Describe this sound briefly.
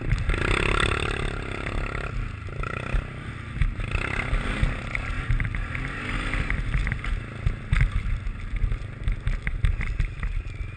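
ATV engines running and revving, the pitch rising and falling a few times early on, with a rumbling, knocking ride noise throughout.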